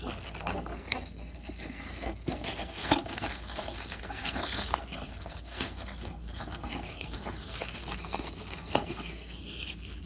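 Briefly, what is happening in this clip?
Thin plastic wrap crinkling and tearing as it is pulled off a DVD case, with scattered handling clicks and taps.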